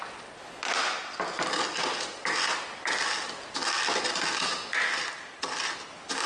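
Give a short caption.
Wooden pestle pounding and grinding toasted whole spice seeds (coriander, cumin and fenugreek) in a wooden mortar. It makes irregular knocks and crunches.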